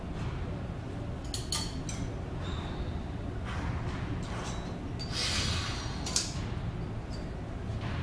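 Iron weight plates clinking on a loaded barbell as it shifts during a good morning lift: a few sharp metallic clinks over gym room noise, one about one and a half seconds in and the sharpest near the end, just after a short rush of noise.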